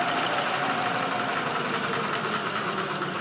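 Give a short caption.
XY-OQ-7000A automatic napkin folding machine running.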